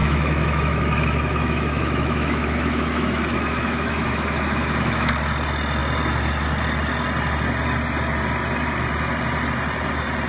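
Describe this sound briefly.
Small diesel garden tractor's engine running steadily under load, with its rear flail mower spinning and chopping grass and brush.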